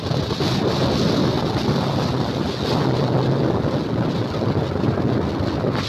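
Wind rushing and buffeting over the microphone of a moving motorcycle, with the engine running underneath as a steady low hum.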